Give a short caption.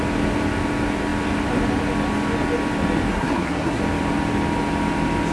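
Onboard running sound in a JR Kyushu 103 series 1500 subseries electric train's motor car: steady rumble of wheels on the track with several steady humming tones from the motors, at a fairly even speed.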